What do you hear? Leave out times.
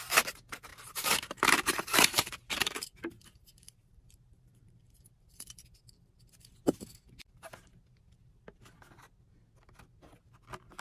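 Hot Wheels blister-card packaging being cut and torn open, with quick rasping strokes of cutting, scraping and tearing. The sounds come in two spells.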